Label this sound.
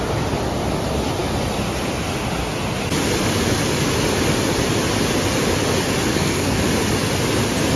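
waterfall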